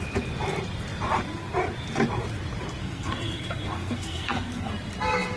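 A plastic drink bottle crackling and knocking as two dogs chew and paw at it: a string of sharp clicks and knocks, the loudest about one and a half seconds in and another a couple of seconds later.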